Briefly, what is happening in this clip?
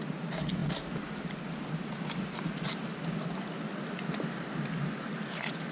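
Siberian husky puppy biting and chewing watermelon down to the white rind, with irregular crunches and snaps of the rind.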